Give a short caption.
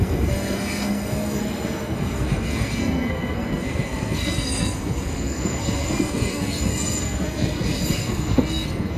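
Southern Class 377 Electrostar electric train rolling past on curved track, wheels rumbling on the rails with on-and-off high-pitched wheel squeal.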